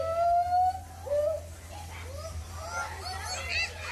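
Gibbons calling: a long hoot that climbs slowly in pitch and breaks off about a second in, then a short rising whoop, then a run of quick, rising whoops that climb higher near the end.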